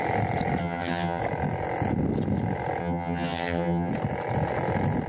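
Wind rumbling on the microphone over choppy sea water around a small boat, with a steady hum underneath.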